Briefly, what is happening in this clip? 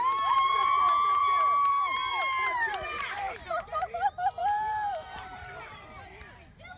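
Spectators yelling and cheering during a youth baseball play, several voices overlapping in long drawn-out shouts.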